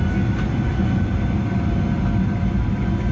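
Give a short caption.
Boeing 757-300's jet engines heard from inside the cabin as thrust is added.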